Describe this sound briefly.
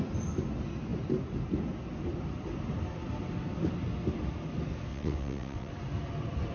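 Sydney Trains double-deck electric train moving along the platform.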